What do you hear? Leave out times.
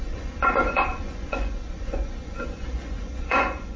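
Camshaft being slid by hand into the cam tunnel of a 6.0 LQ4 LS V8 block, giving a few light metallic clinks.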